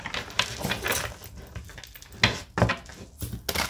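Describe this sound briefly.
A deck of tarot cards being shuffled by hand: cards sliding and flicking against each other in an irregular rustle, with a few louder sharp clicks.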